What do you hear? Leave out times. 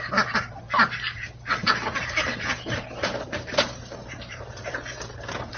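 A flock of domestic ducks quacking and honking over one another in rapid, overlapping calls.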